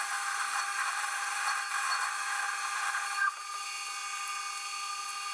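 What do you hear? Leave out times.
Warco WM180 mini lathe running under a heavy roughing cut in aluminium, a 1 mm depth of cut taking 2 mm off the diameter: a steady motor whine under the hiss of the insert cutting. The cut is too deep to leave a good finish. The cutting sound shifts in character a few times.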